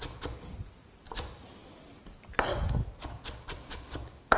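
Chef's knife chopping carrot into thin strips on a wooden chopping board: quick knife strokes against the board, a lull of about two seconds, then a fast run of chopping again.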